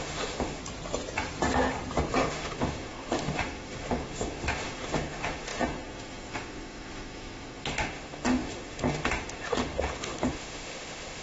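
Wooden spatula stirring mutton pieces and spices in a stainless steel pressure cooker: light, irregular taps and scrapes against the pot.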